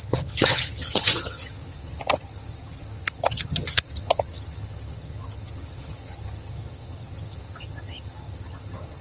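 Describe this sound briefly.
Insects droning in a steady high-pitched trill, with a fainter chirp repeating at an even pace.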